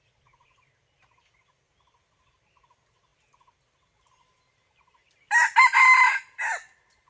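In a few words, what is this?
junglefowl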